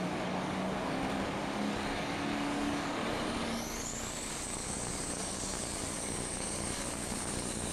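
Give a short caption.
Super stock pulling tractor's turbocharged diesel engine at full throttle hauling a weight-transfer sled.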